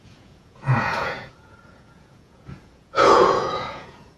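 A man breathing audibly near the microphone: two breaths about two seconds apart, the second longer, like a sigh.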